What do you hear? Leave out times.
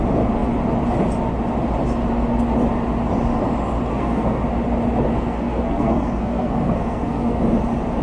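Cabin noise of an N700A Tokaido Shinkansen train running at speed: a steady rumble of the wheels and running gear with a low, even hum.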